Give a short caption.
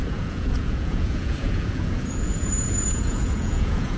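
Road traffic on a city street.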